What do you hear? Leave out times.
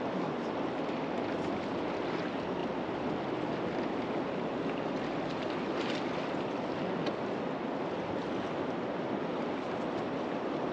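Steady rushing of river water, an even hiss of current that holds at one level throughout.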